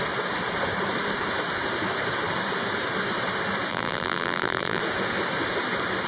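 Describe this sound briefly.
Small creek waterfall spilling over rock ledges into a pool: a steady rushing, splashing hiss that grows slowly louder.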